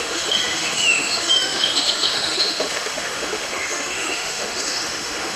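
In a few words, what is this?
bird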